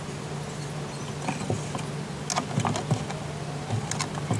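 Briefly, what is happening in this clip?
Scattered light clicks, taps and small rattles of gloved hands and tools working on the parts inside a BMW E46 door frame during a window regulator replacement, over a steady low hum.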